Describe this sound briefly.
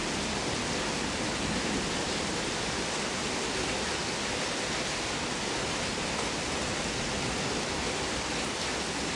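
Steady heavy rain falling during a thunderstorm.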